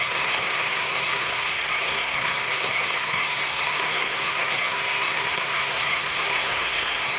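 2013 Honda Fit's four-cylinder engine idling steadily under the open hood while it warms up to purge air from the cooling system after a coolant drain and fill.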